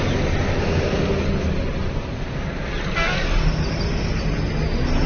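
BharatBenz truck's diesel engine running while driving, heard from inside the cab: a steady low drone with road noise. A brief higher-pitched sound comes about three seconds in.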